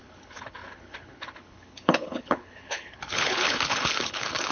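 Light clicks and taps of small jewelry being handled and set down. Then, about three seconds in, a bag starts rustling and crinkling steadily as it is rummaged through.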